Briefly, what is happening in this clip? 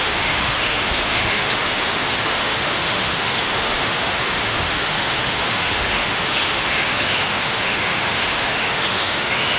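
Steady rushing outdoor background noise with faint, scattered high bird chirps and short rising whistles.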